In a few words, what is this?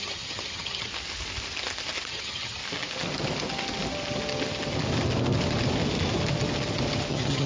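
thunderstorm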